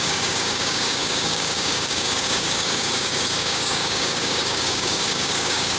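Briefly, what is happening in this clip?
Water tanker truck's engine idling steadily close by, with an even hiss over it, while the truck supplies a hose spraying water onto plants.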